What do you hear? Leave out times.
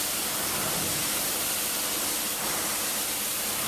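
Industrial vacuum cleaner (MaxVac Compact 110 with an 11 kW vacuum pump) running, air rushing loudly through the suction hose and floor nozzle as spilled feed pellets are vacuumed off a concrete floor.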